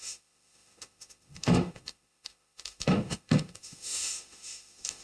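Handling noises: a few knocks and clicks, the loudest about two seconds in and two more a second or so later, then a brief rustle and a sharp click near the end.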